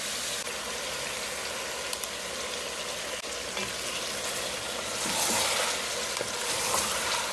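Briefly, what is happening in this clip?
Chicken pieces frying in hot oil in a metal pot: a steady sizzle, with repeated bursts of a spatula stirring and scraping against the pot and a few sharp clacks.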